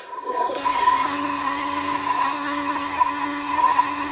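Two sharp clicks, then a D-bit universal tool and cutter grinder's motor and wheel spinning up over about a second and running steadily with a hum and a whine.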